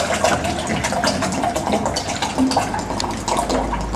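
Water poured from an upturned plastic bottle into a tall glass cone, splashing steadily as it fills the vessel of a liquid-pressure demonstration stand.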